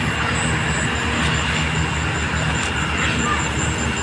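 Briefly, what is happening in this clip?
Steady rain falling on grass and leaves, an even hiss with a low rumble under it, and a faint steady high tone above it.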